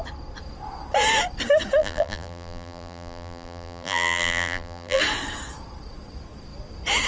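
An elderly woman crying: a few short whimpering sounds, then three breathy, gasping sobs a second or two apart.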